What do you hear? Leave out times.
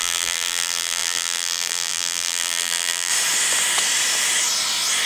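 Handheld electric heat gun running with a steady, airy hiss, blowing hot air along vinyl wrap film on a truck's window trim to shrink it and set it tight.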